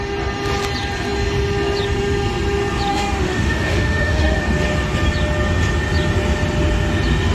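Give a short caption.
DB electric locomotive hauling a freight train past.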